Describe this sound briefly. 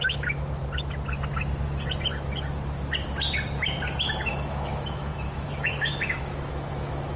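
Bulbuls calling in repeated bouts of short, quick chirpy notes: a caged decoy bulbul and wild territorial bulbuls answering each other back and forth, with short pauses between bouts.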